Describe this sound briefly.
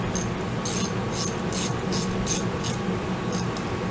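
A ratchet wrench clicking in short, irregular metallic ticks as it backs the flywheel nut off a nitro RC engine.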